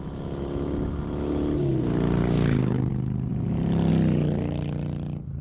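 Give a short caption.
V-twin cruiser motorcycle engines running under throttle on a dirt track.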